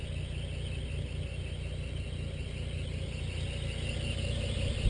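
Toyota Land Cruiser engine idling steadily, with a high-pitched squeal running over it. A low thump about four and a half seconds in.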